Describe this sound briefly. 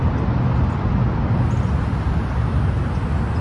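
Steady outdoor background rumble, like distant road traffic, with a few faint short high chirps scattered through it.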